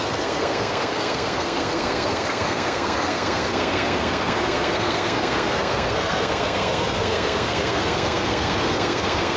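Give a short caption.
Steady rush of water from the stream and falls in a rocky mountain gorge.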